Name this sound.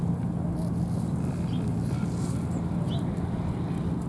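ambience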